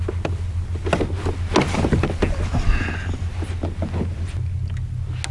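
Knocks and clicks of fishing gear being handled on a plastic kayak, with the sharpest knock a little over one and a half seconds in and a run of small clicks after it, over a steady low rumble.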